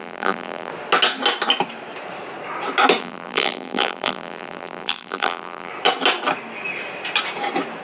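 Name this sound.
spanner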